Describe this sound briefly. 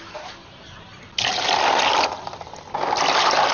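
Raw quail eggs being washed by hand in a metal basin of water.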